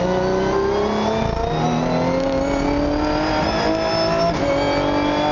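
Ginetta G50 GT4's V6 engine heard from inside the cockpit, accelerating hard with its pitch climbing steadily through each gear. It upshifts about one and a half seconds in and again about four seconds in, the pitch dropping at each shift before rising again.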